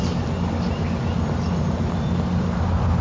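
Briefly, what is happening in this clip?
Wind rumbling low on the microphone.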